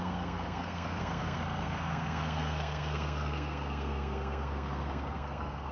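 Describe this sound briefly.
Road traffic.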